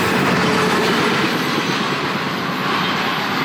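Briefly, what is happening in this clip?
Intermodal freight train's double-stack cars rolling by on the rails. The sound grows duller and fainter as the train draws away.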